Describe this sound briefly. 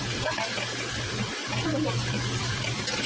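Chicken pieces sizzling on a hot griddle while a slotted metal spatula scrapes and clicks against the pan, turning them over and over.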